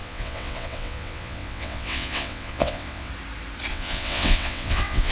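Tissue paper rustling and crinkling as a slide sandal is handled in its box, with a sharp tap about two and a half seconds in and louder rustling and bumps near the end.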